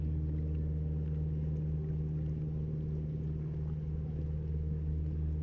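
Steady low motor drone of a Tom Sawyer Island raft's engine close by, under faint splashes of canoe paddles dipping in the water.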